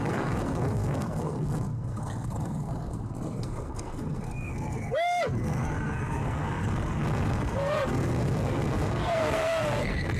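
Roller coaster ride noise: a loud, steady low rush of wind and motion on the phone's microphone. A rider gives one short high scream about five seconds in, and there are a few briefer cries near the end.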